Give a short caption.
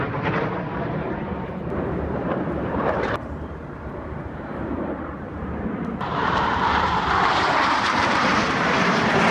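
Jet aircraft of an aerobatic display formation flying overhead, the engine noise sweeping and shifting in tone as they move.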